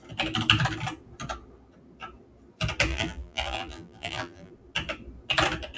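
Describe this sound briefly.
Typing on a computer keyboard.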